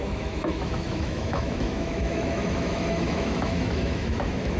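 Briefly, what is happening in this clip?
Two coupled NS VIRM double-deck electric trains running past: a rumble of wheels on rail with many sharp clacks as the bogies cross rail joints and points, and short spells of wheel squeal.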